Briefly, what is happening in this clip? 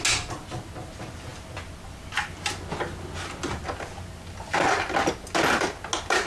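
Small metal tools clinking and rattling as they are rummaged through.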